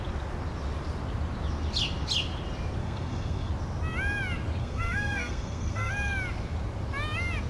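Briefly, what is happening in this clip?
Birds calling.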